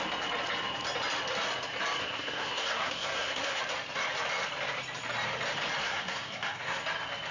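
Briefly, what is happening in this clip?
Rapid mechanical clattering and ticking, like gears or a ratchet mechanism running.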